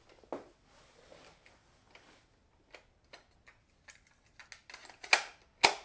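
Clicks and plastic rattles from a portable cassette boombox as a tape is handled and put into its cassette deck, ending in two loud sharp clacks close together near the end.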